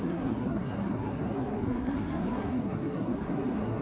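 Steady engine and road noise from inside a moving vehicle's cabin, with a constant low drone.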